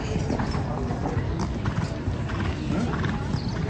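Hoofbeats of a Holsteiner mare cantering on sand arena footing.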